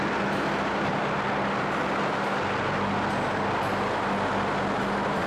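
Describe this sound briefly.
Loud, steady industrial noise of an electric arc furnace melt shop: a dense, even hiss with a constant low electrical hum underneath.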